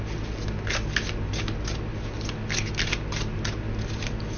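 Cosmic Tarot deck being shuffled by hand, hand to hand: an irregular run of quick card slaps and clicks, several a second.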